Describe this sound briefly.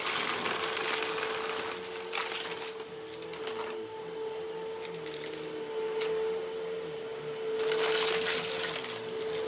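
Upright vacuum cleaner running with a steady motor whine, broken by repeated bursts of rattling and crackling as it sucks up confetti from a rug.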